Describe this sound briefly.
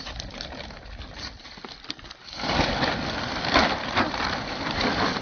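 Large plastic sheet rustling and crinkling as it is spread out and lifted over stony ground, in two long stretches.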